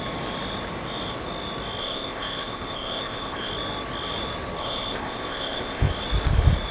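Night chorus of calling animals: short high chirps repeating about twice a second over a steady hiss and a faint high whine. A few low thumps come near the end.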